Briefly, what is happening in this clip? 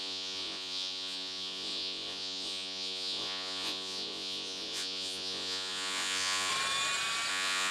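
Steady background hiss with a few small clicks.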